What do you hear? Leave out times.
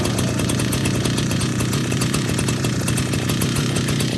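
Mitsubishi T200 brushcutter engine, fitted with a 430 conversion kit, running steadily at an even speed.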